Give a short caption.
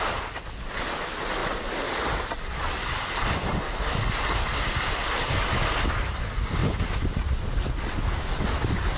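Skis sliding and scraping over soft spring snow, with wind rushing over the microphone.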